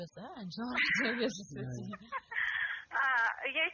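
A person's voice, not clearly forming words, with pitch that swoops sharply up and down about half a second in and breaks off in short pieces.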